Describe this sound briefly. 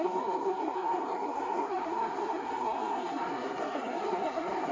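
O scale model train rolling along its track: a steady rumble of wheels with a steady high whine over it.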